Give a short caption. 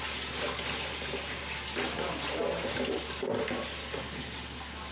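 Kitchen tap running into a stainless steel sink while sweet potato leaves are swished and rinsed in a plastic basin, water splashing irregularly.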